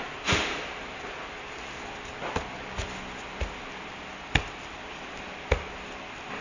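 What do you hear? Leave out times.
A lever desk hole punch being worked on a stack of paper, with the sheets handled and riffled.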